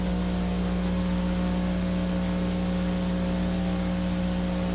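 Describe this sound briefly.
Steady electrical mains hum on an old recording, a low buzz with a thin high whine above it, holding unchanged throughout.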